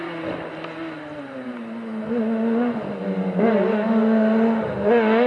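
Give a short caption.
Small race cars' engines revving hard through a tight cone slalom, the pitch climbing and dropping again and again as they accelerate and slow for the cones. Several cars pass one after another.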